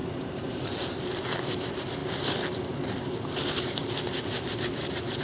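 Paper towel rubbing and rustling against a brake caliper bracket's metal abutment clips in short scratchy strokes, wiping off old grease, over a faint steady hum.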